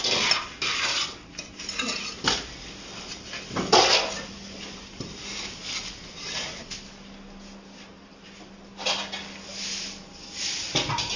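Irregular metallic clinks and scrapes from metal tools, with a faint steady hum through the middle.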